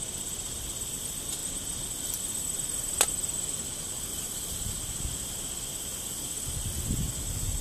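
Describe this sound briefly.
A steady chorus of field insects, a continuous high trilling buzz.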